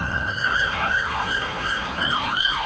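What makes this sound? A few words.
siren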